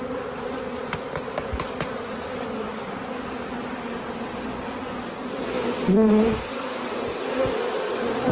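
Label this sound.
honeybees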